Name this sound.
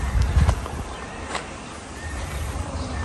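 footsteps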